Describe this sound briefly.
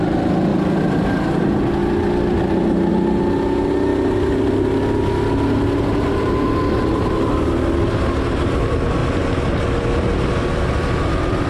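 Birel N35 go-kart's engine running under the rider.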